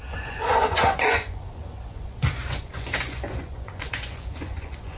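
Scattered light clicks and taps from hands handling a cardboard shipping box, over a low steady hum.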